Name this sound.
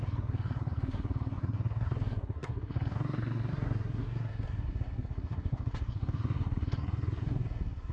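ATV engine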